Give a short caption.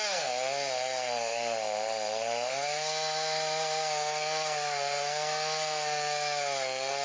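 Two-stroke chainsaw on a chainsaw mill running at full throttle while ripping lengthwise through a log.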